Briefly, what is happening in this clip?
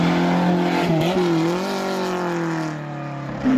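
Several racing cars driven hard past one after another, engines revving up and dropping in pitch over and over through gear changes and lifts off the throttle.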